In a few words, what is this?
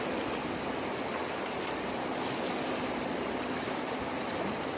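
river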